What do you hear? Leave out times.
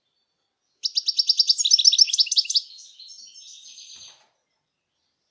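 European goldfinch singing.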